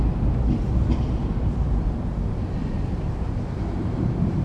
Prague, Czech Republic - Church of st. Antonin at Strossmayer square
Early evening at the Square of Strossmayer, in front and inside of the church of St Antonín Paduánský, The church was founded in the beginning of 20th century. First official name in 1908 was Bubenské Square, however was called In front of the church.